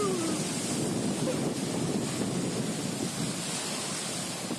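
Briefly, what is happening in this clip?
Fast river water released through the Tungabhadra Dam's open gates, rushing and churning in breaking standing waves: a loud, steady rush of water.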